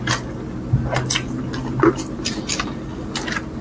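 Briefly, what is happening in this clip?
Close-miked eating by two people: wet chewing, lip smacks and small mouth clicks as they eat creamy chicken pastel and rice by hand.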